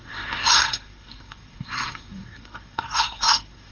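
Young miniature rabbits crunching dry food pellets from a metal bowl, heard as several short bursts of crunching.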